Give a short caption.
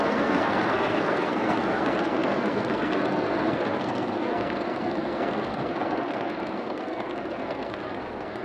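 Wheels of a long train of model tank cars rolling along garden-railway track behind a live-steam locomotive, a steady clattering noise that fades gradually as the train draws away.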